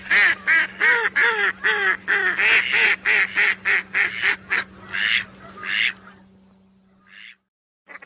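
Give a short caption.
Whistling ducks calling: dense runs of rapid, high whistled notes over a steady low hum.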